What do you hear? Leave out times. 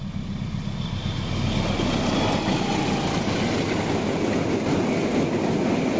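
Diesel-electric locomotive hauling a rake of passenger coaches passes close by.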